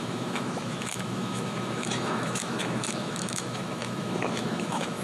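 Person chewing a mouthful of raw dandelion leaf: faint, crisp crunches with a few irregular sharp clicks.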